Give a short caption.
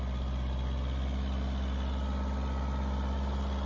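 Kubota MU5501 tractor's four-cylinder diesel engine running steadily as it pulls a heavily loaded trailer, growing slightly louder as it draws closer.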